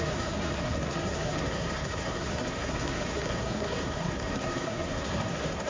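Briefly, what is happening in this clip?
Helicopter running close up: a loud, steady rush of rotor and engine noise with a constant whine through it that holds one pitch.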